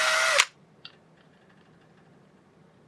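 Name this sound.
electric drill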